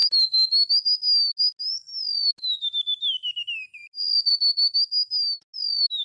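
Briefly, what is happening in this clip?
Male golden-bellied gerygone (remetuk laut) singing: four long, thin whistled phrases that waver and slide down the scale in small steps.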